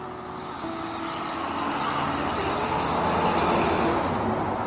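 A large truck driving past on the road, its noise swelling to a peak about three to four seconds in and then fading.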